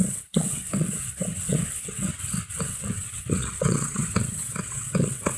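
Domestic cat sniffing right at the phone's microphone: short soft puffs of breath, about three a second.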